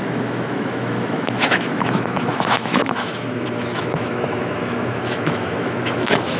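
Handling noise from a handheld phone: scattered sharp clicks and knocks over a steady low hum, bunched together around one and a half to two and a half seconds in and again near the end.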